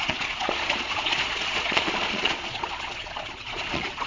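Water splashing and sloshing in quick, irregular splashes as pangas catfish crowded in a hauled-in seine net churn the shallow water and hands work among them.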